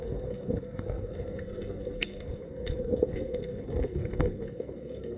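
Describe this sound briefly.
Underwater ambience picked up by a camera in its housing: a steady low hum with a constant tone, scattered crackling clicks and a few dull low thumps.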